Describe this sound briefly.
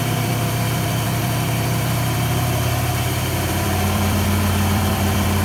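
Zanussi ZWF844B3PW front-loading washing machine spinning its drum.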